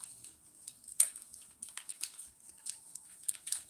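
Irregular dry scratching and scraping of a fingernail picking and peeling a sticker label off the back of a dish, with a sharper scrape at the start and another about a second in.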